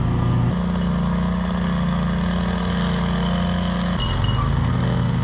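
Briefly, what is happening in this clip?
Scag V-Ride II stand-on mower's engine running steadily while mowing grass, its pitch shifting slightly a few times.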